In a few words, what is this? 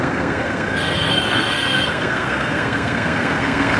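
jeep engine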